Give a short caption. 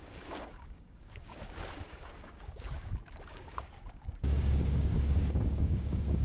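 Water washing against a sailboat's hull as it sails through chop, with wind on the microphone.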